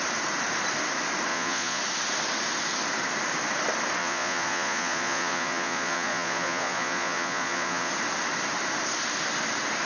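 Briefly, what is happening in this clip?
Rotary PET-bottle filling machine running with a loud, steady hiss, broken by two sharp bangs.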